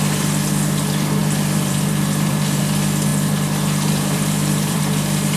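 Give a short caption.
Aquarium pump humming steadily, with an even hiss of moving water.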